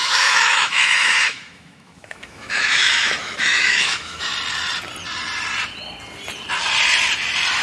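Scarlet macaws screaming: a run of harsh, raspy squawks about half a second each, a pause of about a second, then more squawks, some fainter.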